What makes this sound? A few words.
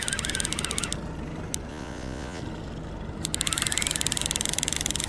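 fishing reel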